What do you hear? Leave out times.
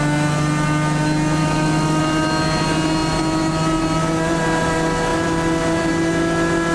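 Mazda RX-7 race car's rotary engine at full throttle, heard from inside the cabin.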